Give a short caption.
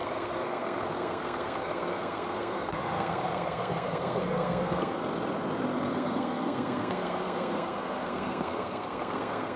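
1976 John Deere 450-C crawler bulldozer's engine running steadily under load as the dozer pushes dirt with its blade, its note rising and falling several times as the throttle and load change.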